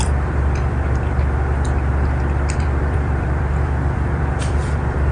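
Steady low hum of background room noise, with a few faint clicks.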